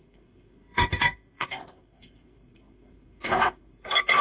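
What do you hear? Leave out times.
A metal spoon clinking against a glass baking dish as fried onion is spooned in.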